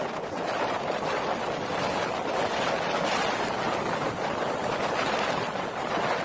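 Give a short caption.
Hurricane wind buffeting the microphone over waves breaking on a rocky shoreline.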